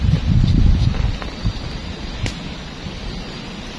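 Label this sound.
wind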